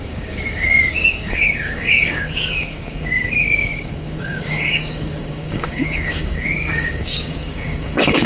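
A small songbird chirping and twittering, a string of short rising and falling notes. Near the end, three quick loud sounds close to the microphone drown it out.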